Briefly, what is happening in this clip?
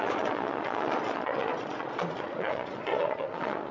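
John Deere tractor and silage trailer driving past over gravel and moving away, the engine and tyre noise fading. As it fades, irregular sharp clanks and knocks come from the passing trailer.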